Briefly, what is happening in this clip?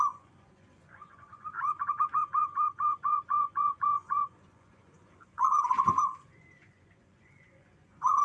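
Zebra doves (perkutut) cooing.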